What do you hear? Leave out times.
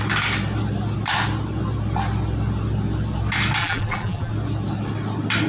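Scattered clicks and knocks of plastic parts and wires being handled in a plastic electrical enclosure.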